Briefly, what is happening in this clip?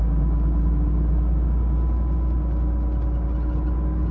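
Engine and drivetrain of an ECW coach-bodied Leyland Olympian double-decker bus heard from on board at motorway speed, with a deep rumble and a steady high whine.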